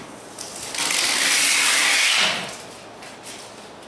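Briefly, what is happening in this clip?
Adhesive being peeled away from a peel-and-stick backdrop.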